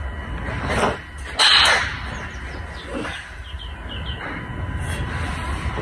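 Sharp crack of a golf club striking a ball about one and a half seconds in, and another crack right at the end as the golfer's swing comes through impact. Faint chirps in between.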